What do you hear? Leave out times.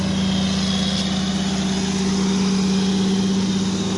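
Kubota BX2680's three-cylinder diesel running at high throttle with its PTO-driven PV18 grass-catcher blower spinning, mowing and vacuuming grass.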